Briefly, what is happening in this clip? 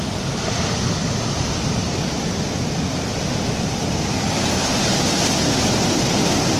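Surf on a sandy beach: waves breaking and their foaming swash running up the sand and draining back.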